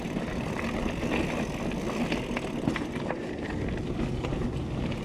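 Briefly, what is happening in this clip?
Diamondback Atroz 3 mountain bike rolling fast down a dirt singletrack: steady tyre noise on dirt and gravel with frequent small rattles and knocks from the bike over bumps.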